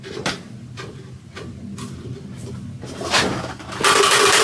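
A few faint plastic clicks as the sound card is pushed into the Turbospoke bicycle exhaust and locked. Near the end the wheel is set spinning: the 250 card rattles against the spokes in a loud, rapid buzz, like a small motorbike engine.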